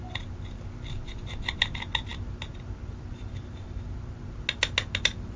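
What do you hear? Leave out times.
Metal sculpting tool scraping and crumbling pressed eyeshadow in its metal pan: scattered light scratchy clicks.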